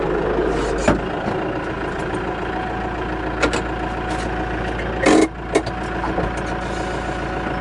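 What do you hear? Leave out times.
Compact farm tractor engine running steadily while the tractor drives with a round hay bale on its front loader.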